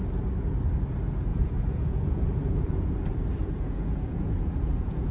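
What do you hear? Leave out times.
Steady low rumble of a car's tyres and engine cruising on a wet highway, heard inside the cabin.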